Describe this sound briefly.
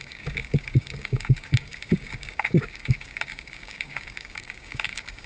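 Underwater sound picked up through a camera housing.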